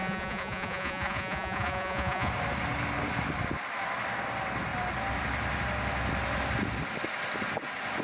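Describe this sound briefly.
Heavy dump truck's diesel engine running while the raised bed tips its load of soil.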